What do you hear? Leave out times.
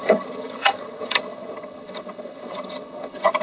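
Hand work on wooden parts: scattered knocks and clicks of wood.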